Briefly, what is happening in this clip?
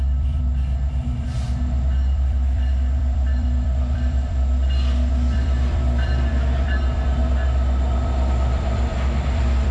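CN diesel freight locomotives passing up close: a deep steady engine rumble with a high steady whine above it, and sharp clacks of steel wheels on the rails.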